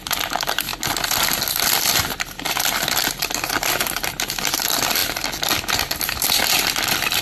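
Clear plastic packaging bag crinkling as hands work a small die-cast toy truck out of it, a dense run of fine crackles throughout.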